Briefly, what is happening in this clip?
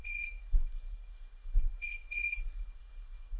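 Hunting dog's beeper collar sounding its point signal.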